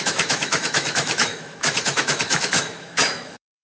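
A rapid series of sharp cracks, about six a second, in two bursts with a short break between them, then one last crack before the sound cuts out.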